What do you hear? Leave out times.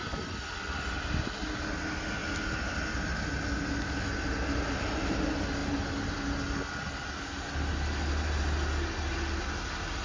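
Vehicle engine idling steadily.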